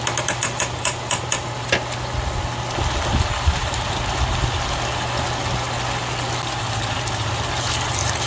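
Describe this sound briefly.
Ground pork simmering in liquid in a ceramic-coated frying pan on an induction cooktop, over a steady low hum.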